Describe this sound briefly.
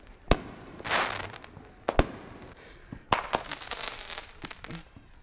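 Consumer fireworks going off close by.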